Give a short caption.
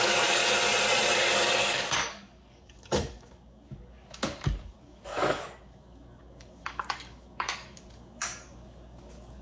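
Personal blender running on tomato and carrot.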